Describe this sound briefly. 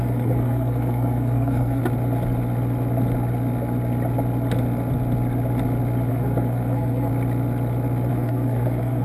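Steady low hum of a saltwater aquarium's water pumps, picked up by a GoPro submerged in the tank, with faint water noise over it and the odd tiny tick.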